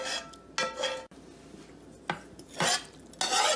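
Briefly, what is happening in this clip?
Metal spoon scraping and clinking against a nonstick skillet and the rim of a stainless steel stockpot as sautéed celery and onions are scraped out into dry cornbread crumbs.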